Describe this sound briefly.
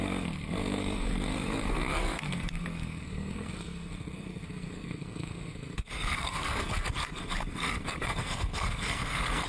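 Dirt bike engine heard from on the bike, revving up and down with the throttle on a rough trail, under scraping and clattering from the bike over rutted ground.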